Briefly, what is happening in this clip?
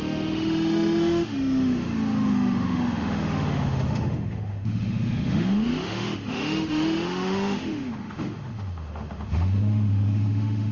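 Lifted vintage Ford pickup's engine revving up and dropping back again and again as the truck is driven hard.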